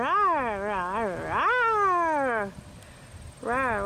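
A woman's voice making wordless, warbling sounds, the pitch swinging up and down several times and then sliding down in one long fall; a second warbling stretch starts near the end. It is a silly voice given to a squeezed snapdragon flower as if its mouth were talking.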